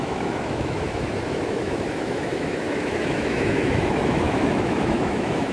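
Ocean surf washing up a sandy beach: a steady rush of breaking waves and foam, swelling a little midway.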